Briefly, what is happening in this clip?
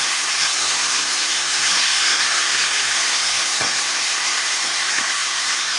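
Grated carrot and zucchini frying in oil in a frying pan, with a steady sizzle and the scraping of a spatula stirring the vegetables.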